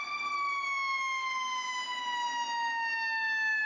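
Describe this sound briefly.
Fire truck sirens responding.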